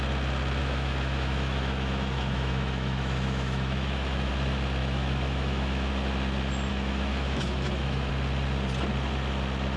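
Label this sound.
tractor engine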